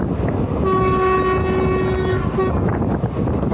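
Indian Railways locomotive horn sounding one long blast of about two seconds, with a brief break near its end, over the steady rumble, rail clatter and wind of a train running at speed through a station without stopping.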